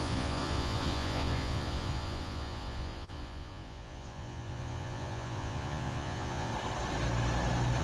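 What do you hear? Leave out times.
A diesel multiple unit pulling away and fading.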